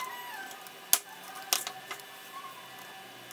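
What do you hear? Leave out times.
Plastic spring clamps clicking as they are handled and fitted onto a laser-cut wooden lampshade frame: three sharp clicks.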